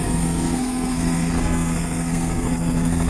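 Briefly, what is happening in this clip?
Bell 505 helicopter's single turboshaft engine and main rotor running, a steady high turbine whine over the rotor noise.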